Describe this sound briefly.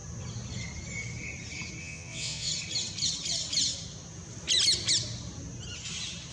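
Purple-rumped sunbird calling: a quick run of high twittering notes.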